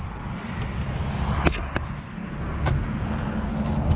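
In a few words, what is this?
door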